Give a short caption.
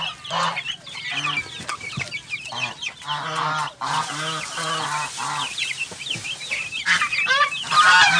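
A flock of young native × Rhode Island Red cross chicks peeping continuously with many short high calls, mixed with lower clucking.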